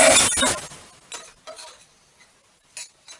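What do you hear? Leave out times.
Steel ladle scraping and clinking against a stainless steel pan while stirring dry soya chunks.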